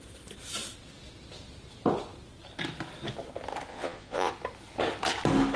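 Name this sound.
salt shaker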